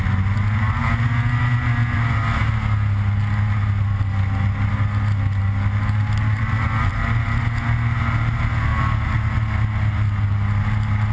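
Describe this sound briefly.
Snowmobile engine running at trail speed, its pitch rising and falling several times as the throttle is opened and eased.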